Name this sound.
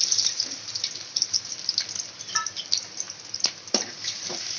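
frying food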